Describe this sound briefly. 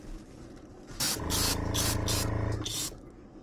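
Airbrush spraying paint in hissing bursts.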